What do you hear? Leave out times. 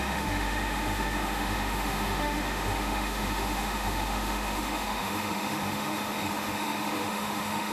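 Electric countertop blender running steadily, blending a thin liquid mix of milk, sugar and eggs.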